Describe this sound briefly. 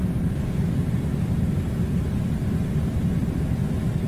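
Steady low rumbling noise, even and unchanging throughout, with no separate events in it.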